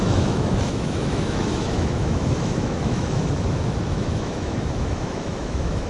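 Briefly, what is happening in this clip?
Ocean surf breaking and washing over a rocky shoreline, a steady rushing, with wind buffeting the microphone.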